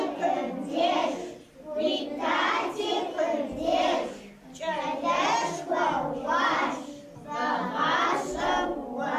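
A group of young children singing together in short phrases, with brief pauses between lines.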